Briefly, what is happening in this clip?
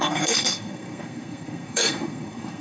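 Teaware being handled on a bamboo tea tray.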